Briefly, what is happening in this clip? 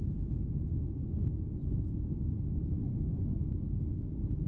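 Steady low rumble inside the cabin of a Boeing 737-800 climbing after takeoff: the noise of its CFM56 turbofan engines and the airflow, heard from a window seat over the wing.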